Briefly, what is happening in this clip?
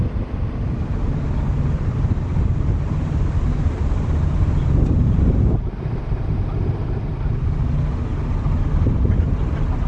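Kubota SVL75-2 compact track loader's diesel engine running steadily.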